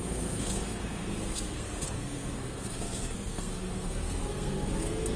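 Front-wheel-drive Mini's engine running at low revs as the car creeps over snow, heard from inside the cabin as a steady low rumble with a few faint ticks.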